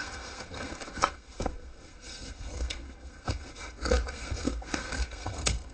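Scissors cutting through printed fabric along the edge of a paper sewing pattern: a run of irregular snips.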